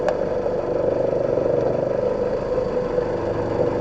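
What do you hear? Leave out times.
Ford Escort ZX2's 2.0-litre four-cylinder engine idling steadily, warmed up, with the thermostat just opening as air is bled from the cooling system.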